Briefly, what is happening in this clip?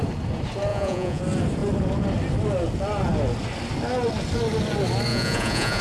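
Steady wind rumbling on the microphone of a moving chairlift.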